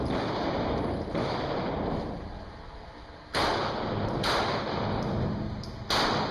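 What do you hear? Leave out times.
Pistol shots in an indoor range with cinder-block walls, each with a short echo.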